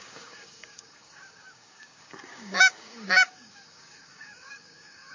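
Canada geese honking: two loud honks about half a second apart, about two and a half seconds in, over the faint, continuous honking of a distant flock.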